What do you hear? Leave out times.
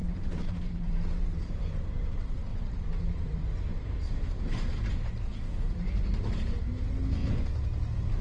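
Double-decker bus heard from inside on the upper deck: a deep steady rumble of the engine and running gear. The engine note rises and falls several times as the bus pulls through its gears, with occasional knocks and rattles from the body.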